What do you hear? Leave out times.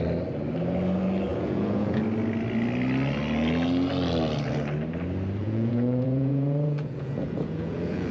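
Car engines revving again and again, each rev climbing in pitch and falling back.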